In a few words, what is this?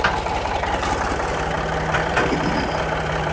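tractor engine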